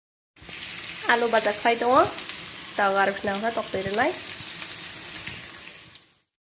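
Potato pieces frying in a pan on a gas stove: a steady sizzling hiss starts about half a second in and cuts off suddenly near the end. Two short runs of rising pitched sounds sit over the sizzle, about a second in and again about three seconds in.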